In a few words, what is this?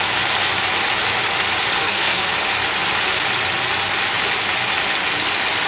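cooking food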